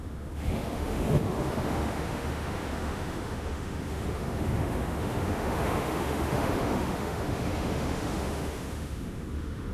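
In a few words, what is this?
ocean waves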